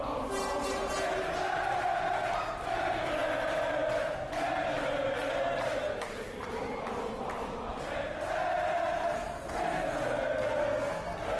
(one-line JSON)
{"title": "amsterdam, lijnbaansgracht, german soccer fans", "date": "2010-07-07 10:18:00", "description": "a party of german soccer fans after the quarter final win over argentinia at the wm 2010\ninternational city scapes - social ambiences and topographic field recordings", "latitude": "52.36", "longitude": "4.88", "altitude": "-1", "timezone": "Europe/Amsterdam"}